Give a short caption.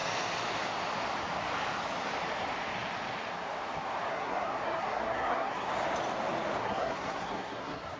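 Motorway traffic going by: the steady tyre and engine noise of lorries and cars, swelling as groups of vehicles pass and easing a little between them.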